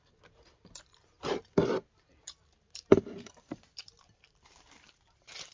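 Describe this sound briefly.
Person eating close to the microphone: chewing and crunching.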